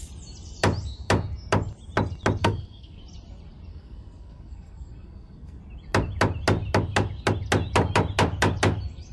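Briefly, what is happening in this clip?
Small wooden mallet tapping wooden stakes down into sand.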